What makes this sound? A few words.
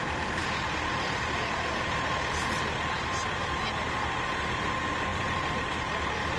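truck engine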